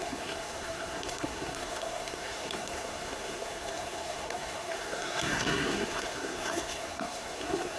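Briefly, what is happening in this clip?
Underwater surf on a shallow reef flat.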